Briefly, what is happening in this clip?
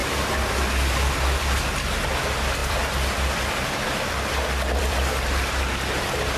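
Flowing water in a tunnel, heard as a steady rushing hiss, with a low rumble that swells and fades underneath.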